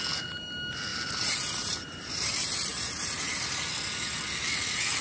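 Small electric motor and geared drivetrain of a WPL C14 RC truck whining as it crawls. The whine is steady and high, breaks off briefly twice as the throttle is eased, and stops shortly before the end.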